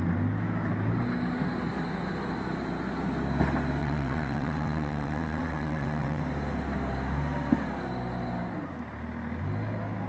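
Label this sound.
backhoe loader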